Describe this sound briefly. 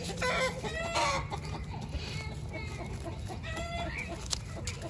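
Several chickens clucking as they peck at food on the ground, a steady run of short calls with some overlapping.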